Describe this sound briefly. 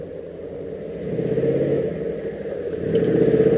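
Off-road 4x4 engines labouring up a steep dirt track.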